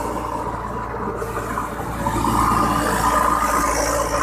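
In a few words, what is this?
diesel engine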